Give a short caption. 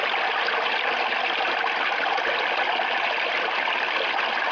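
Small shallow stream running over rocks and ice ledges, a steady trickling water sound with no rumble.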